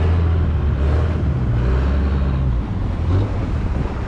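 Longtail boat's inboard engine running steadily under way, its low drone shifting about three seconds in, with water and wind rushing past the hull.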